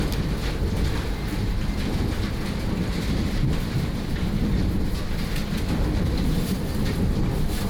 Train compartment, Outside the car is under thunderstorm
18 July 2016, 12:56